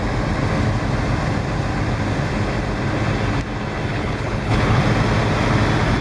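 Semi truck's diesel engine running: a loud, steady low rumble under a broad hiss, with sudden small jumps in level about three and a half and four and a half seconds in.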